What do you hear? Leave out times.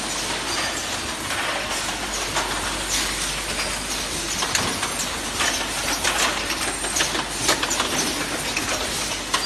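Yogurt-cup case-packing line running: conveyors and plastic cups rattle steadily, with many sharp clicks from the robot packer and the cups, over a low machine hum.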